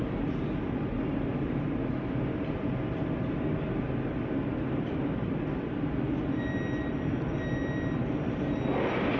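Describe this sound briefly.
Metro train standing at an underground platform, its equipment running with a steady rumble.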